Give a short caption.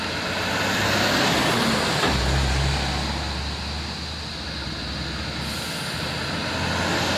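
Diesel engines of IVECO Euromidi coach buses driving past one after another. The sound comes as a run of short clips that cut off abruptly, about six of them. Within each clip the engine sound grows louder as the bus comes close.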